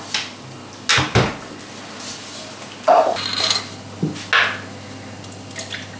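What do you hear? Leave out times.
Kitchen handling sounds: a series of sharp knocks and clacks as a wooden cupboard is opened and a plastic cup and milk bottle are picked up and set down.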